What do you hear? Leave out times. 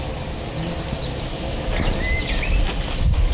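Appenzeller Spitzhauben broody hen clucking softly while her chicks peep in short, high chirps scattered throughout.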